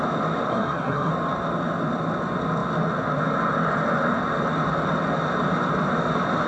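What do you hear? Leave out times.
HO-scale model freight train rolling past: a steady whir of its wheels running on the rails, on old VHS tape with hiss.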